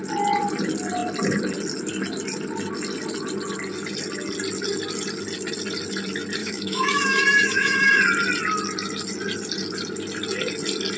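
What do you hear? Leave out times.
Chicken curry simmering in a kadai on a gas stove: a steady bubbling hiss.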